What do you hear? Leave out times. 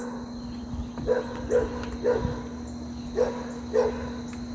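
A dog barking repeatedly in short runs of two or three, about a dozen barks in all, over a steady high chirring of crickets.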